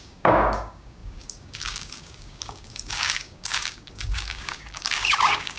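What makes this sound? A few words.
spatula stirring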